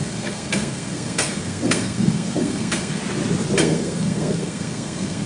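Five faint, sharp clicks at uneven gaps of about half a second to a second, over a quiet room.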